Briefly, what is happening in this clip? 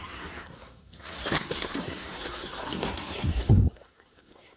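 Water sloshing and splashing, uneven.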